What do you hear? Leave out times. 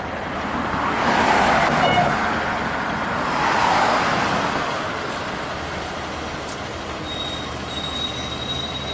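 Fire engine pulling out on a call.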